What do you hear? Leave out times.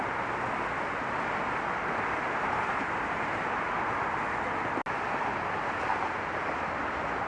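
Steady road traffic noise, an even wash of tyres and engines from a stream of passing cars.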